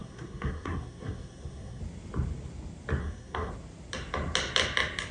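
Palette knife dabbing oil paint onto a stretched canvas: a series of faint, quick taps. They come sparsely at first and bunch together near the end.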